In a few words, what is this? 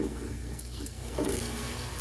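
stirring pot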